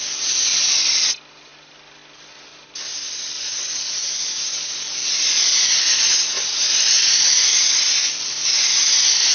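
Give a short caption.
Airbrush spraying paint in repeated passes.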